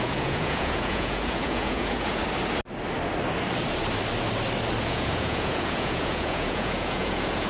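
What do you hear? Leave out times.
Shallow rocky river rushing over stones.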